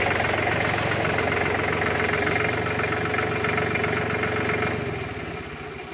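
An engine idling steadily, then shut off about four and a half seconds in, slowing and dying away.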